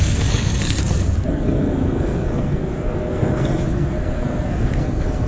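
Wind rumbling on the microphone over open water. A magnet on a rope is cast and lands in the water near the start, and a faint steady engine hum comes in about a second in.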